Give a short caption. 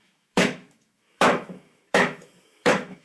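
Axe splitting a firewood round held inside a tyre.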